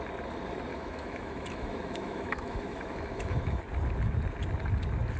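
Wind rumbling on the microphone, with stronger low gusts starting about three and a half seconds in. A few faint clicks of clam shells being handled.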